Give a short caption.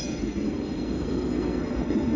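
Thalys high-speed trainset rolling past along the platform, with a steady low rumble.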